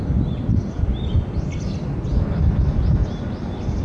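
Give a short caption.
Small birds chirping, short high calls scattered throughout with two quick runs of notes.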